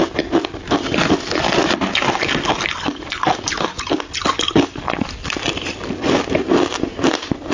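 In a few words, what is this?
ice chewing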